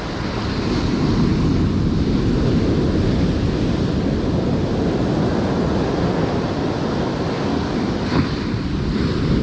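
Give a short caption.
Ocean surf breaking and washing up a sandy beach, a steady rush that swells and ebbs with each wave.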